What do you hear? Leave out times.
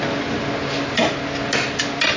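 Screwdriver and pry tools clinking, tapping and scraping against metal parts inside an automatic transmission case as a stubborn part is worked loose: irregular metallic clicks and knocks, several in quick clusters, over a steady low hum.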